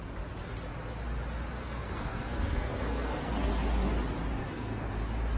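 Street traffic noise: a steady low motor-vehicle engine rumble under a wash of road noise, growing louder about two and a half seconds in.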